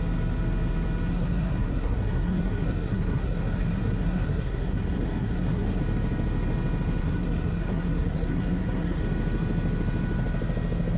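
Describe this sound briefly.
Helicopter in flight heard from inside the cabin: steady rotor and engine noise, with a few thin steady whining tones above it.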